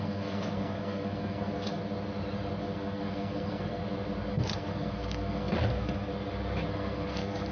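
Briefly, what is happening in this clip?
Hands working on a plastic copier cartridge unit: a few sharp plastic clicks and knocks.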